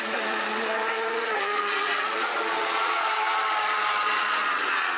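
Jet sprint boat's turbocharged four-rotor rotary engine running hard at high revs, its note rising and falling as the throttle is worked through the course.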